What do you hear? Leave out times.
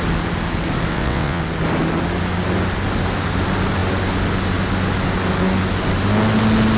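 Electric motor and propeller of an FMS Bf-109 RC model warplane in flight, heard from a camera on board, over steady wind noise.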